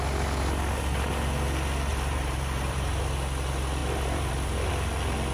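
UL Power UL520is 5.3-litre six-cylinder aircraft engine running steadily on the ground, turning the propeller.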